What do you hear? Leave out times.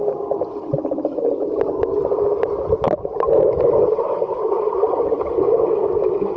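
Muffled underwater sound of a swimming pool: churning water and bubbles from swimmers kicking and stroking, over a steady hum, with scattered small clicks.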